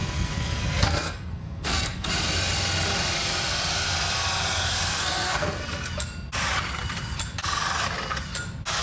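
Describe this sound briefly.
Cordless drill cutting gauge holes through a metal gauge panel, a loud grinding, whining cut in long runs with brief pauses between them.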